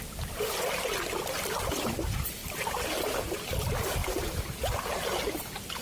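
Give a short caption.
Footsteps wading through shallow river water, with a splash and slosh at each stride.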